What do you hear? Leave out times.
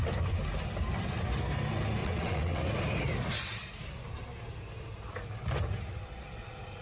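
Side-loader garbage truck's diesel engine running as it approaches and pulls up.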